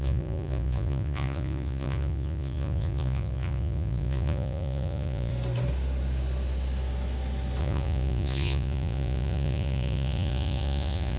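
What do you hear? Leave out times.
Gehl compact wheel loader's diesel engine running steadily under load, with higher mechanical tones that shift in pitch now and then. Occasional clanks and knocks from the front-mounted feed-pushing blade and its frame as it scrapes feed along the concrete.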